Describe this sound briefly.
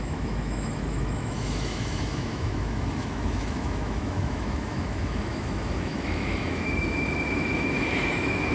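A Moscow metro 81-765 "Moskva" train running, heard from inside the car: a steady low rumble.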